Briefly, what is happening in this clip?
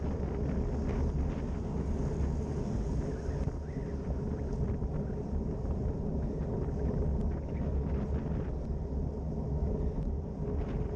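Steady wind rumble on a bicycle's handlebar-camera microphone while riding, with the hiss of tyres and traffic on a wet road and a few short knocks.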